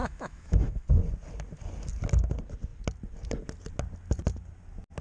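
Close handling noise as a small bass is unhooked from a hard-bodied treble-hook lure: a run of sharp, irregular clicks and taps, with low rumbling thumps on the microphone about a second in and again near the middle.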